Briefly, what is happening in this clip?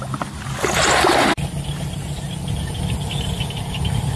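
Water splashing as a plastic bucket is used to bail out a muddy pond.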